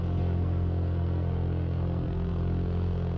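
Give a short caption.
Polaris Hammerhead GTS 150 go-kart's 150cc single-cylinder four-stroke engine running at a steady speed under load, towing a rider through snow.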